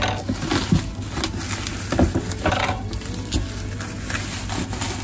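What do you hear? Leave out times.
Bubble wrap crinkling and crackling as it is handled and pulled off a box, with irregular sharp crackles, over a steady low hum.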